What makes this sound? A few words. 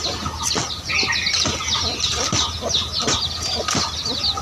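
hoe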